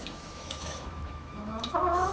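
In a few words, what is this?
chicken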